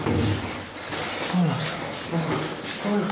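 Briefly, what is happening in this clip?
Hurried scuffling, rustling and irregular knocks as a classroom cupboard is handled in a rush.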